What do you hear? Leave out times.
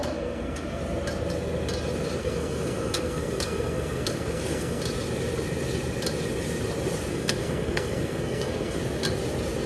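Chicken and chopped tomatoes frying in oil in a stainless steel wok, sizzling steadily, while a metal spatula scrapes and taps against the wok as it is stirred.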